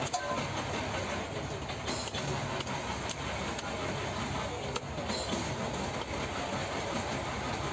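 Knife scraping and knocking on a large tripletail fish on a wooden chopping block, a few sharp knocks standing out, over a steady low rumble.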